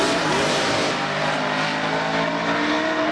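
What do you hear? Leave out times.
High-horsepower drag race car engines.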